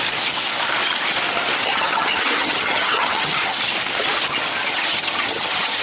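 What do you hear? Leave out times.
Candle ice, the loose column-shaped crystals of a lake's rotting spring ice, tinkling and chiming as small waves wash the pieces against each other along the shore, with water lapping.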